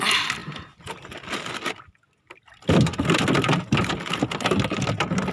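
Water splashing and sloshing against the hull of a small outrigger fishing boat, in uneven noisy bursts. It cuts out completely for about a second midway, then comes back louder and denser.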